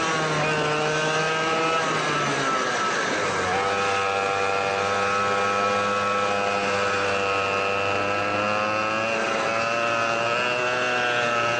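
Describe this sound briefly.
A go-kart engine heard from on board at racing speed, its pitch rising and falling over and over as it accelerates out of corners and backs off into them.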